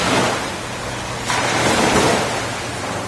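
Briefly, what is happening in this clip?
Ocean surf washing in. The sound swells and recedes.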